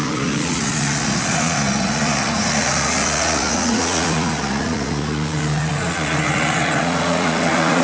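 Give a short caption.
Modified off-road 4x4 engines labouring up a rutted dirt track, the revs rising and falling repeatedly.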